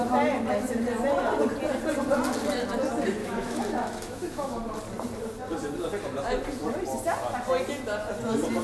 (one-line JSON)
{"title": "Ottignies-Louvain-la-Neuve, Belgique - Ottignies station", "date": "2016-03-05 08:05:00", "description": "The Ottignies station on a saturday morning. Scouts are going on hike to the sea. Bags are heavy and parents are saying good-bye.", "latitude": "50.67", "longitude": "4.57", "altitude": "69", "timezone": "Europe/Brussels"}